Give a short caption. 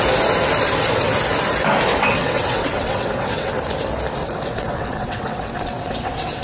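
Hot caramel in a saucepan hissing and bubbling after water has been poured into it, the sizzle slowly dying down as a silicone spatula is worked in the pan.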